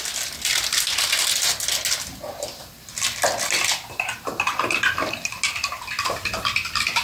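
A spoon stirring a drink in a glass, with many quick, light clinks of metal on glass.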